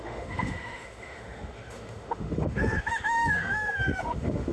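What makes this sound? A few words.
rooster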